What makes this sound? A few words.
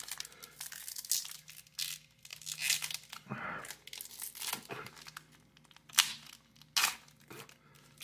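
card wrapper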